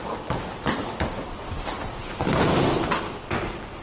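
A wrestling takedown on a padded mat: a few sharp slaps of bare feet and hands on the mat, then a body thudding down about two and a half seconds in with a rustle of gi fabric, and one more sharp slap a second later.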